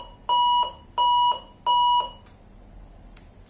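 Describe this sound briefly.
Electrosurgical unit.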